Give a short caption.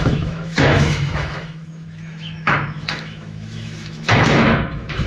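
Irregular clunks and knocks with scraping and rubbing: a chrome steel handlebar bumping and sliding on a stainless-steel bench while a wiring harness is pulled through the inside of the tube.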